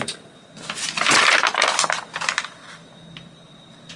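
Sheets of paper being picked up and handled on a desk: a single click, then about a second in a second or so of paper rustling mixed with light clicks.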